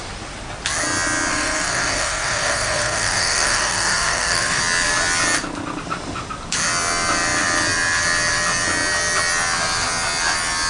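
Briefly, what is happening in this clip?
Electric pet grooming clipper buzzing steadily as it trims a cocker spaniel's fur.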